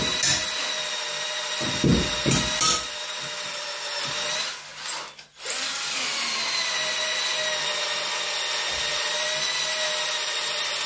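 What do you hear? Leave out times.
Electric drill boring into brick with a 4.2 mm masonry bit, making the holes for the nails that will hold the stove door.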